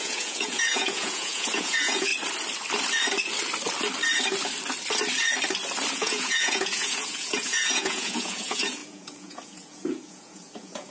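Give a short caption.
Water pouring and splashing into a plastic crate packed with live catfish and climbing perch, the wet fish flapping and slithering against each other and the crate in a steady crackling splash.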